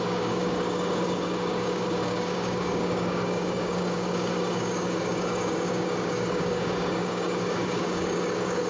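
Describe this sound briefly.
Tracked excavator's diesel engine running steadily at an even pitch.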